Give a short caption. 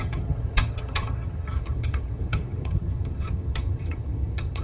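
Close-miked ASMR handling sounds: irregular crisp clicks and taps from hands and a prop tool worked right at the microphone.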